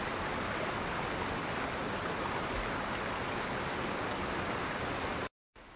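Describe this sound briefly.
Mountain stream rushing over boulders.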